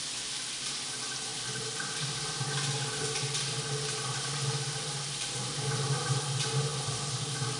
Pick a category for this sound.
Sound effects > Objects / House appliances